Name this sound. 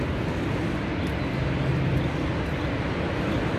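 ambient noise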